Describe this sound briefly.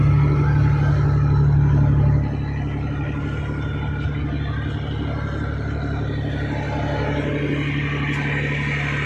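A fishing boat's engine running steadily at low speed under the load of towing another boat, with the rush of water from the wake.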